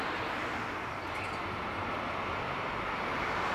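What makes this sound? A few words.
jet airliner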